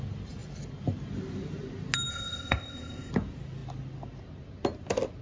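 Ceramic bowl and utensils clinking on a cutting board: one sharp ringing clink about two seconds in, then a few lighter knocks and taps, over a low steady hum.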